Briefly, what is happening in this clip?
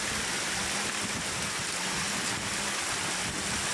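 Floodwater spilling in a shallow sheet over the edge of a paved road, a steady rushing of water.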